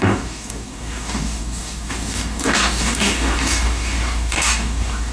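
A few sharp little clicks and taps, two near the start, two around the middle and one near the end, as small plastic and metal smartphone parts are handled and fitted back into the phone. A low steady hum runs underneath.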